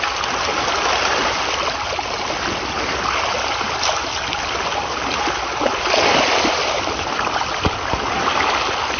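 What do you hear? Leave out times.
A crowd of fish thrashing and splashing at the water's surface in a feeding frenzy, a steady churning of water.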